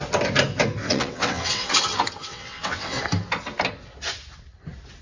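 A quick, dense run of mechanical clicks and rattles as parts are handled, loudest in the first three seconds and then thinning to scattered clicks.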